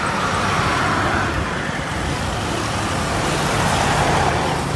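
Street traffic: cars passing on the road with a steady tyre and engine rush that swells twice as vehicles go by, loudest near the end.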